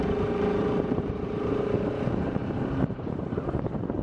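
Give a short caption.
Sport motorcycle engine running on the move, its pitch rising and falling several times with the throttle, mixed with wind on the microphone.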